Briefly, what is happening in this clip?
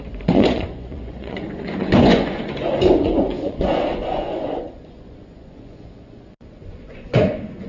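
A series of loud bangs and knocks with scraping rumble between them.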